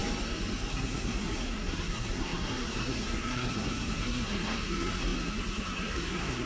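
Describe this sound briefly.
Airliner's engines running steadily, heard inside the passenger cabin as a constant low rumble with a few steady whining tones above it.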